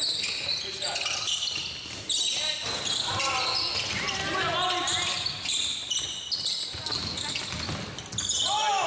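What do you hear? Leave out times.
A basketball dribbled on a hardwood gym floor, with players' voices calling out during play, in a large echoing gym.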